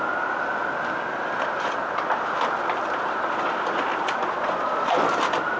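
A distant siren wailing, its pitch slowly rising and falling, with a few light clicks and one sharp knock about four and a half seconds in from the cardboard beer case and pannier straps being handled on the bike's rear rack.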